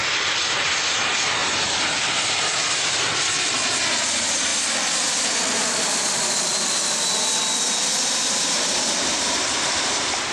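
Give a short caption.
Turbofan engines of twin-jet airliners on final approach passing low overhead.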